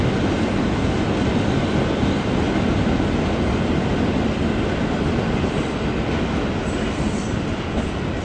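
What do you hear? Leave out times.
A long loaded freight train of covered hopper wagons rolling past at a steady pace.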